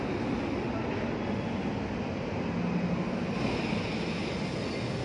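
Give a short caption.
Kolkata Metro train pulling into the platform and slowing.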